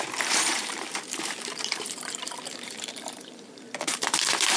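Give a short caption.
A thick liquid mixture pouring from a plastic bag into a plastic bottle, with the bag crinkling.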